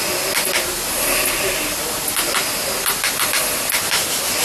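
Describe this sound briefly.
Small sharp clicks of buttons being pressed by hand.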